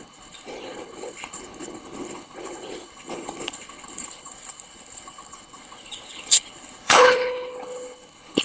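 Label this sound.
air rifle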